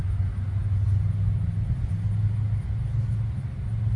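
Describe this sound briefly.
Steady low rumble of a vehicle engine, with a faint hum that wavers slightly in pitch.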